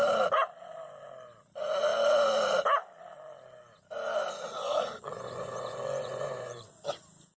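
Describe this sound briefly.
A dog barking at its own reflection in a mirror.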